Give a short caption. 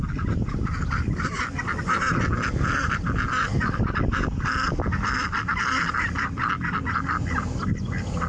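A flock of white domestic ducks quacking rapidly and loudly, in two long runs.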